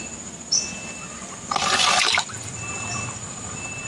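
A small plastic toy pterodactyl drops into a pond with a short splash about two seconds in, over insects chirping.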